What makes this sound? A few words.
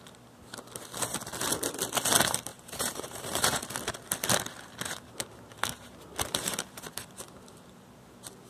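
packaging wrap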